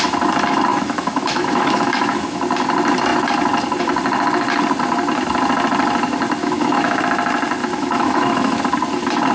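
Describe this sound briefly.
Wooden treadle spinning wheel turning steadily while wool is spun into yarn. It makes a fast, even mechanical whir with scattered small clicks.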